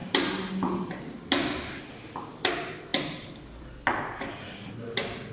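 Fast blitz chess moves: chess pieces set down on the board and the chess clock's buttons pressed in turn, a string of sharp knocks about once a second.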